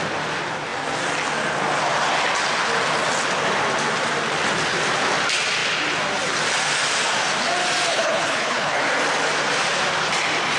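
Ice hockey play on an indoor rink: a steady hiss of skate blades scraping and carving across the ice.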